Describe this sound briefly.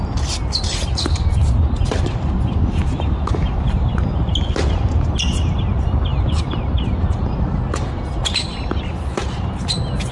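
Tennis balls struck by rackets and bouncing on a hard court during a baseline rally.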